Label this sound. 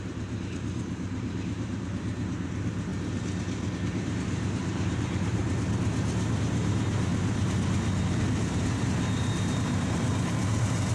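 freight train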